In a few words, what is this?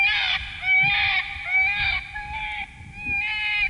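predator call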